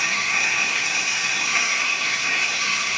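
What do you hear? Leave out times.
Electric food processor running steadily at full speed, its motor whining on one constant pitch as the blade blends a chocolate spread mixture of milk, cocoa and melted chocolate.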